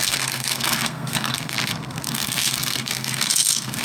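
Thin clear plastic bags crinkling and rustling as they are handled and opened by hand, in irregular spurts, loudest about three and a half seconds in.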